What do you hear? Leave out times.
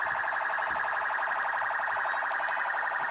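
A loud, steady alarm tone that holds unbroken throughout.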